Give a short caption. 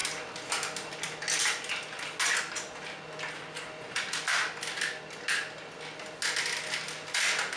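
Plastic clicks and clacks of a Transformers Nemesis Breaker action figure being handled and transformed, its joints and panels snapping and ratcheting into place. The clicks come irregularly throughout, a few sharper snaps standing out.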